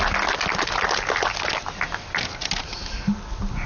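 Scattered applause from a small audience, dense clapping that thins out and fades away about halfway through.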